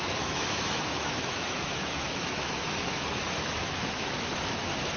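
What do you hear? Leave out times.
Small waterfall cascading over rocks into a stony stream pool.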